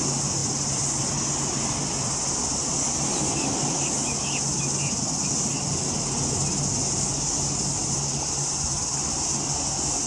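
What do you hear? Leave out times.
Steady outdoor ambience: a constant high-pitched buzz over a low, even hum.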